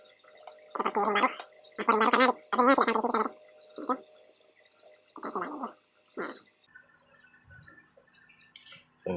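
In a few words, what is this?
voice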